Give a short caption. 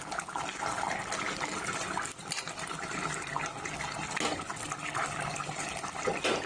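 Thick lechon paksiw sauce of pork, soy sauce, vinegar and liver sauce simmering in a pot, a steady dense bubbling and popping. A few sharper strokes come from a metal ladle stirring through it.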